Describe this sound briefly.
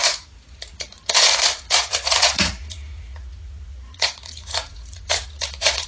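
Aoyan Skewb puzzle being turned fast by hand, giving runs of rapid plastic clicking.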